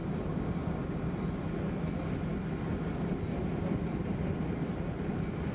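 Union Pacific E9 passenger diesel locomotive running steadily, a loud, even drone from its twin EMD 567 diesel engines.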